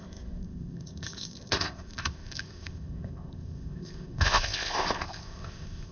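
A speckled trout released back into the water from a boat's side, with a splash about four seconds in, over a low steady hum. A short sharp knock comes a couple of seconds earlier.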